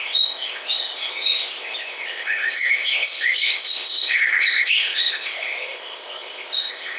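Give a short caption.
Songbirds singing and chirping, several at once: a busy mix of short high chirps and warbles, with runs of evenly repeated high notes.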